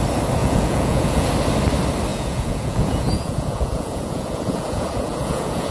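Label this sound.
ocean surf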